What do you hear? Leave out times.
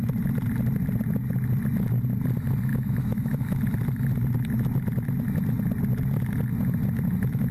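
An engine running steadily at a constant speed: a loud, unchanging low drone.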